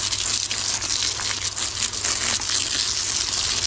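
Water spraying steadily from a garden hose watering wand onto the mulch of potted tomato plants.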